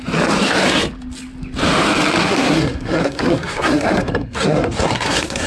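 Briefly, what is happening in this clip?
Hands raking and pushing small pebbles of washed sapphire gravel across a metal sorting table: a busy scraping rattle of stones on sheet metal with many small clicks.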